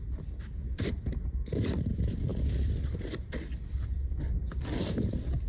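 Plastic snow shovel scraping and scooping packed snow, two scraping strokes about one and a half and about four and a half seconds in, with a sharp knock about half a second in.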